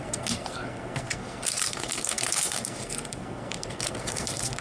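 Foil trading-card booster pack wrapper crinkling as it is handled and torn open by hand, in two spells of crackly rustling, about two seconds in and again near the fourth second.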